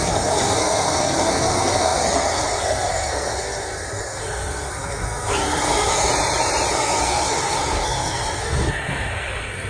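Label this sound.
hiss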